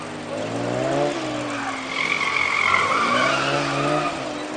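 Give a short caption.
Classic Mini's A-series four-cylinder engine revving up and down again and again under hard acceleration and lifting, with tyres squealing through tight turns.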